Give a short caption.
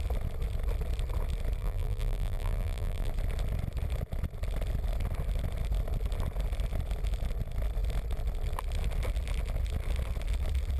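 Wind rushing over the microphone of a camera mounted on a moving road bike, a steady low rumble, with a few sharp knocks and rattles from the road surface and cobbles.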